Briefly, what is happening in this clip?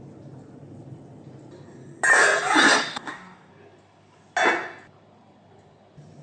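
A stainless steel cooking pot and other kitchenware being handled and set down: a string of separate clanks, knocks and clinks.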